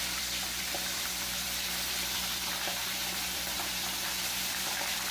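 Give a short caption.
Flour-breaded bluegill frying in very hot oil: a dense, steady sizzle. It starts suddenly.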